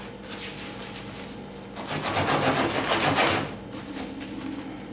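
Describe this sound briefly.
A knife sawing back and forth through the crisp crust of a freshly baked sourdough loaf on a wooden cutting board.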